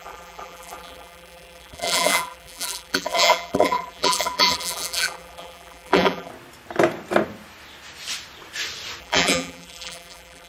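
A metal spoon scraping and clinking against a stainless steel pot as food is spooned out, then several sharp knocks as the pot and spoon are set down on the hob. The clatter starts about two seconds in.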